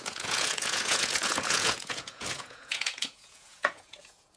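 A clear plastic bag crinkling as a hand rummages in it and pulls out a small plastic Memento Dew Drop ink pad. It is followed by a few light clicks from the plastic pads being handled, then quiet.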